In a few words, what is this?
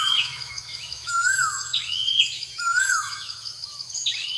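animal call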